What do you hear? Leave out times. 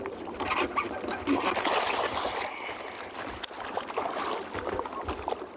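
A hooked largemouth bass thrashing and splashing at the surface beside a boat while the angler fights it, with water sloshing against the hull. The noise comes and goes irregularly.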